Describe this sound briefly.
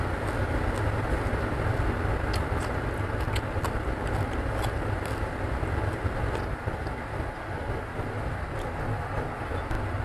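Close-up eating sounds, with chewing, crunching and mouth clicks of rice and fried fish eaten by hand. Under them runs a loud, steady rumble and hiss that drowns much of the detail.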